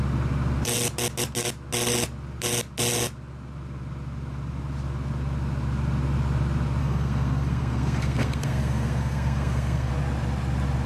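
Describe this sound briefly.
High-voltage arc burning into a pumpkin, over a steady loud electrical hum.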